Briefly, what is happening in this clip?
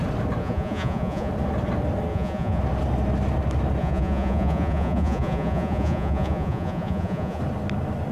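Inside a Scania L94UB city bus with a ZF automatic gearbox, under way: the engine and drivetrain drone steadily with road noise and scattered interior rattles.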